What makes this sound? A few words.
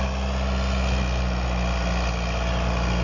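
tractor engine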